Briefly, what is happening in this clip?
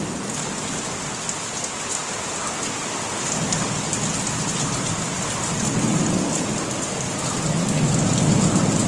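Steady heavy rain with thunder rolling in slow rumbles that swell and fade several times.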